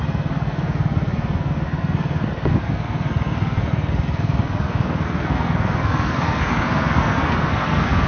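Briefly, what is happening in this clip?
Steady engine hum and road noise from a vehicle driving along a city road.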